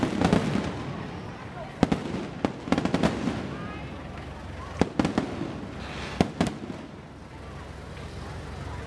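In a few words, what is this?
fireworks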